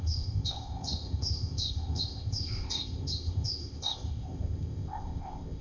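A songbird singing a quick run of about eleven high notes, each sliding downward, at a bit under three a second, stopping about three and a half seconds in; a couple of faint lower chirps follow near the end.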